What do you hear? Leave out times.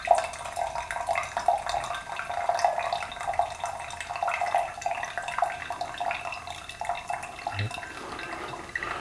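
Hot water poured in a thin stream from a gooseneck kettle onto coffee grounds in a paper-filter pour-over cone, with coffee dripping into the glass carafe below: a faint, steady trickle.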